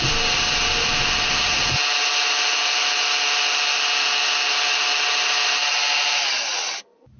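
Milling machine spindle running with an end mill cutting brass, a steady hiss from the cut over a faint motor whine. It cuts off suddenly near the end.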